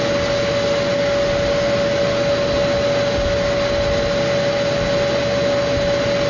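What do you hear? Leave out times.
A vacuum motor runs steadily, a constant whining drone over a hiss. A fainter rubbing scratch from hand-sanding body filler comes and goes over it.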